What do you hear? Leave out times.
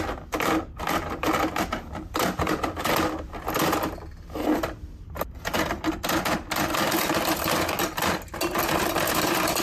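Hard plastic toys being handled: a long run of clicks, clacks and knocks, with crinkling of a clear plastic bag as packaging is opened.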